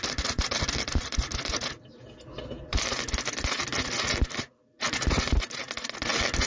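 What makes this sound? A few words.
MIG welder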